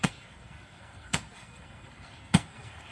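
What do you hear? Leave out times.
A machete chopping a banana trunk into pieces on a board.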